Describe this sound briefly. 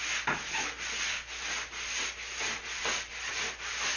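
Coconut-husk floor scrubber (bunot) pushed back and forth across the floor by foot.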